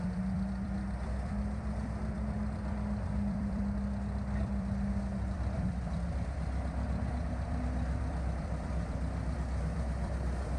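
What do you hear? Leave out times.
Ruston diesel shunting locomotive's engine running steadily as the locomotive moves slowly forward.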